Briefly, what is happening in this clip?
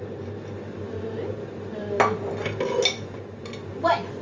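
Dishes and kitchen utensils being handled.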